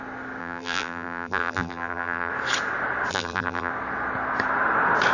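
Hockey trading cards being sorted through by hand, each card slid off the stack with a short, sharp click or snap at irregular intervals. A faint steady hum runs underneath.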